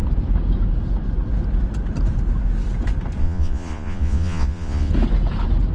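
Off-road vehicle driving up a rough dirt trail climb: steady low engine and tyre rumble, with a few sharp knocks from rocks or rattles, three of them spread through the middle.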